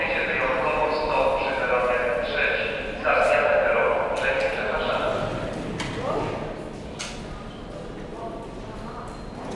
Poznan, main train station, western entrance - western entrance
not very busy place due to construction. travelers buying tickets, magazines, bottled water, coffee from vending machines. a homeless person trash talking at pigeons. the noise at the begging is the sound a ice cream freezer